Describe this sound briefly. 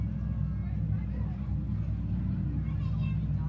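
Several race car engines running at once, idling and revving, with pitch glides as they speed up and slow down.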